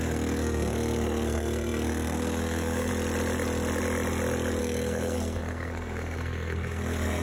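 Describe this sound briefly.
Predator 212 single-cylinder four-stroke engine on a longtail mud motor, stage 1 upgraded with an aftermarket exhaust, air intake and rejet, running hard under load driving a 6.5-inch standard prop while the boat moves along.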